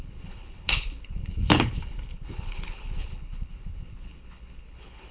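Flush cutters snipping through a thin stainless steel axle rod: a sharp snap about half a second in, followed by a softer click.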